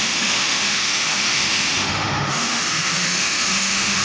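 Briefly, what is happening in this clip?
Truck-mounted borewell drilling rig running: a steady engine hum under a loud, continuous rushing hiss of compressed air as the borehole is flushed.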